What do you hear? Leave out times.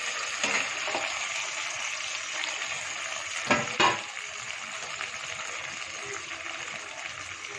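Hot oil sizzling steadily in a steel pot as pieces of steamed bottle-gourd muthiya fry with onions.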